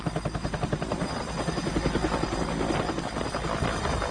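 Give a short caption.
Bell UH-1 Huey military helicopter lifting off and flying low, its rotor beating in a rapid, even chop over a steady low engine rumble.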